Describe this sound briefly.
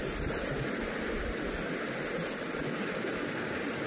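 Steady outdoor background hiss with a constant high-pitched whine above it, even and unchanging throughout.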